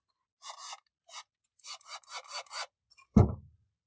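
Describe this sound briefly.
Scattered knocks and clicks with clusters of short rasping, scraping bursts: hand and tool work on an Infiniti G37 convertible's top finisher flapper mechanism to get the flapper to move.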